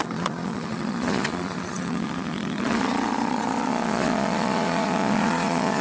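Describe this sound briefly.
Quad bike (ATV) engine running steadily under load, its revs dipping and picking up again a few times.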